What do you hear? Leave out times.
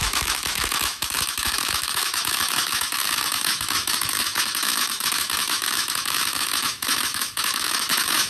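TNT Fireworks 'Crypto' ground fountain firework spraying sparks with a dense, continuous crackle of tiny pops.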